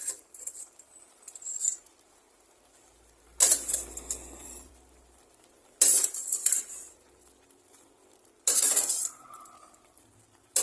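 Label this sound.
pan stirring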